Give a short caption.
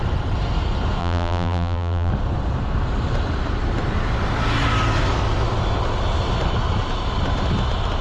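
Steady road traffic and vehicle noise with a heavy low rumble.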